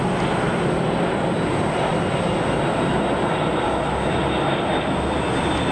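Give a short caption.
Jet airliners passing overhead: steady jet engine noise with a low rumble, first from a four-engined Boeing 747.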